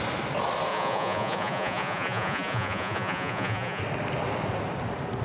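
Basketball game play on a hall court: a ball bouncing and short, high sneaker squeaks on the floor, with a sudden loud burst of noise just over half a second in.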